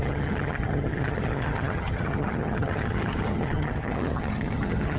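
Wind rushing over the microphone as a Salsa Bucksaw fatbike rolls fast down a dirt trail, its fat tyres rumbling on the ground, with scattered sharp clicks and rattles.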